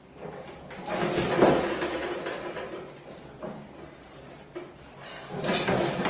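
Beer-can staircase trap on a clear plastic box rattling and rumbling in two bouts, about a second in and again near the end, as mice scramble over the cans and drop into the box.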